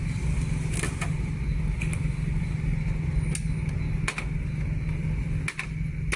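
Scattered light clicks and taps of plastic parts as a new inkjet printer's paper support and tray are handled and its blue shipping tape is pulled off, over a steady low hum.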